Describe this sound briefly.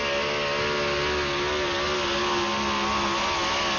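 Modified 4x4 pulling truck's engine at full throttle down the track.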